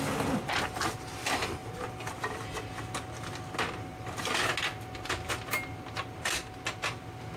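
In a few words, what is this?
laser printer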